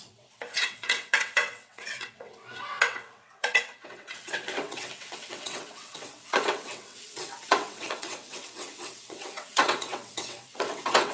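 A metal spatula scraping and knocking against a metal kadhai as thick green pea filling is stirred and pressed, in irregular repeated strokes.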